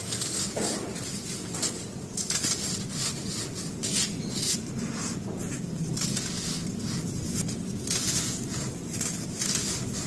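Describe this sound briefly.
Dry, crumbly sand-cement chunks crushed and rubbed in the hands, with powder and grit pouring from a fist onto a dusty pile: a continuous run of crisp crunches and crackles over a gritty hiss.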